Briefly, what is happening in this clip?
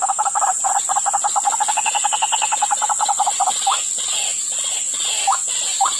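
White-breasted waterhens (ruak-ruak) calling: long bouts of rapid, pulsing croaks.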